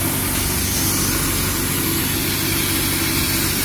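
CO2 laser cutting machine running during a cut into plywood: a steady low hum with a hiss on top.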